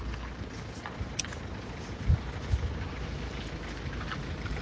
Sound effects > Vehicles
car idle
Car equipped with studded tyres moving at idle speed on a paved parking lot. Recorded in an urban setting in a near-zero temperature, using the default device microphone of a Samsung Galaxy S20+.